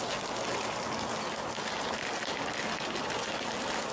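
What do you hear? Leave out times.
Baby stroller wheels and footsteps crunching on a gravel path: a steady crackle with scattered sharp ticks.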